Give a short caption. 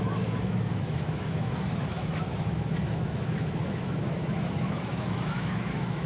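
Street traffic of motor scooters and motorcycles passing close by, a steady engine noise, mixed with the chatter of a crowd of people.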